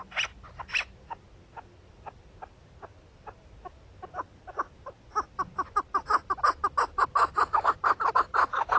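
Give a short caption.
Chukar partridge calling.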